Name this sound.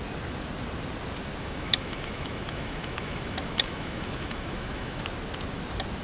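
radio controls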